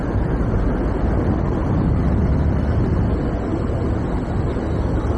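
Steady wind rumble on the microphone from riding a bicycle, over the sound of city street traffic.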